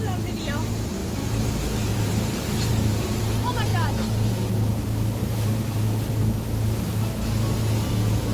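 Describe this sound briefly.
Motorboat under way at speed: a steady low engine drone under the rushing of its churning wake and wind.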